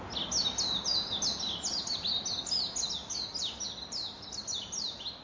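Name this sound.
bird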